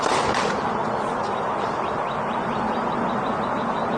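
Tennis ball struck hard, twice in quick succession about a third of a second apart, the first impact louder: racket on ball and the ball's bounce or the return. Two sharp cracks and then nothing more.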